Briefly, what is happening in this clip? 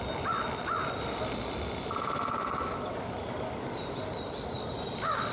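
Eastern wild turkey gobbler calling.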